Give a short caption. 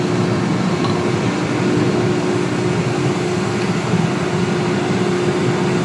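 Ship's deck crane and clamshell grab machinery running under test after the grab's piston rod was replaced.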